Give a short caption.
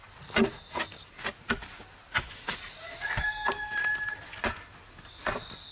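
Earth being packed around a newly set bamboo fence post with a wooden tamping pole.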